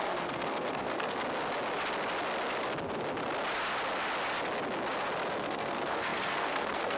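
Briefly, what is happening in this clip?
Vessel running at speed over water: a loud, steady rush of water and engine noise, with wind on the microphone.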